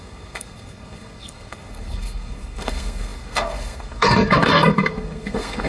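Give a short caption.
A knife scraping the skin off a potato over a large metal basin, in short strokes.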